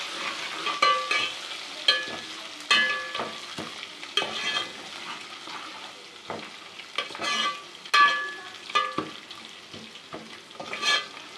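Garlic-ginger paste and onions frying in hot ghee, sizzling steadily, while a spoon stirs and scrapes the pot and knocks against its side about once a second, each knock ringing briefly.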